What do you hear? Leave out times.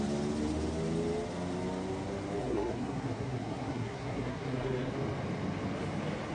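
South West Trains Class 455 electric multiple unit pulling out of a station.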